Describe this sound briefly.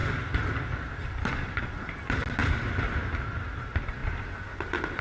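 Aerial fireworks shells bursting overhead: a dozen or so sharp bangs at uneven intervals, some coming in quick pairs.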